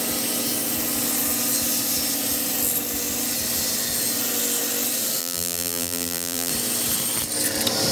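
Table saw ripping a thick wooden board: the blade's steady hum mixed with the rasp of cutting through the wood. It cuts off abruptly near the end.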